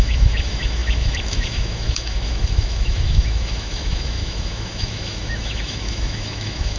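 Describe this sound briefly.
Small metal clicks of a Victorinox Swiss Champ's tools snapping open and shut on their springs, three of them sharp and spread apart, with fainter ticks of handling in between, over a low rumble.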